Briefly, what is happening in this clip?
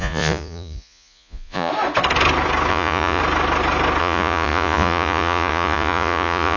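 Tractor engine running steadily.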